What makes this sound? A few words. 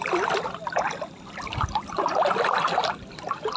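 wading water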